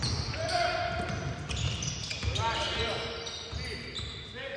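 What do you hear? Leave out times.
Basketball bouncing on a hardwood gym floor during live play, repeated sharp knocks, mixed with players' unclear shouts and calls echoing in a large hall.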